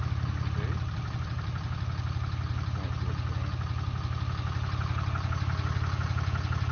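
Dodge Ram 3500 pickup's engine idling steadily with a fast, even low throb.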